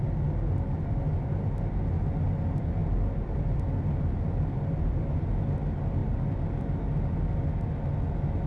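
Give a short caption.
Steady jet engine and airflow noise heard inside an airliner's cabin during the climb after takeoff: a loud, even, deep rumble with a faint steady hum above it.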